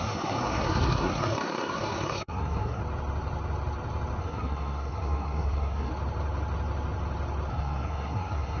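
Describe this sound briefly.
The diesel engine of a 2008 International 7400 tandem-axle grapple truck idling steadily.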